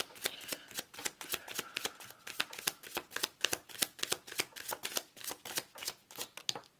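A deck of tarot cards being shuffled by hand: a quick, even run of crisp card slaps, about four or five a second. It stops suddenly a little after six seconds in.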